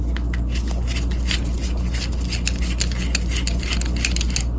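Screwdriver backing a small screw out of the steel cover plate of a Proto 1/2-inch drive ratchet head: a quick, irregular run of small metal clicks and scrapes as the blade turns in the screw head, stopping a little before the end.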